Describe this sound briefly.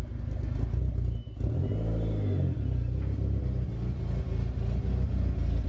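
Turbocharged 4G63 inline-four of a first-generation Eagle Talon started with the key: a steady whine from the fuel pump running with the ignition on.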